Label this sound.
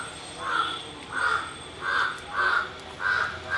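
crow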